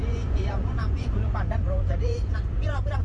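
Men talking inside a moving car's cabin, over a steady low drone of engine and road noise.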